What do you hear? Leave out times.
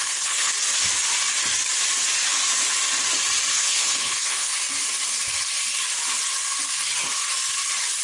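Mutton pieces frying in hot oil in a pressure cooker pot while being stirred with a spatula: a steady sizzle, with scattered light knocks and scrapes of the spatula against the meat and pot.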